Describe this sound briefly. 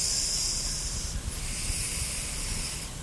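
A person breathing close to a phone's microphone.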